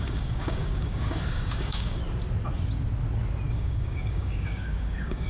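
A few sharp, scattered cracks of airsoft guns firing, one much louder than the rest about one and a half seconds in, over a low steady rumble. Faint bird chirps come in the middle.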